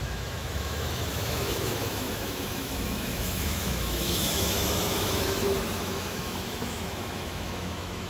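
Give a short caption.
Vehicle engine noise.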